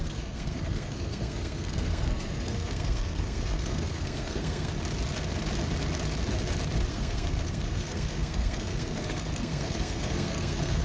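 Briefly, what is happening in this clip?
Heavy rain hitting a car's roof and windshield, heard from inside the cabin, over steady tyre noise on the wet road.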